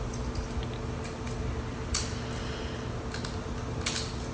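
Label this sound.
toy top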